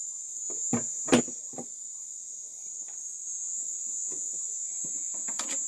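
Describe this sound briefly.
Crickets chirring in one steady, high, unbroken tone.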